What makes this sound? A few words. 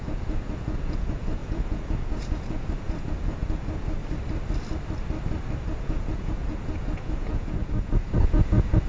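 ambient noise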